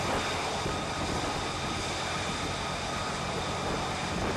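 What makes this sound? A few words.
jet engine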